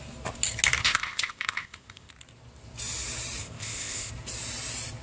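Aerosol can of Rust-Oleum matte clear enamel spraying a clear coat in three short hissing bursts, starting about two and a half seconds in. A cluster of clicks and rattles comes before it, about half a second in.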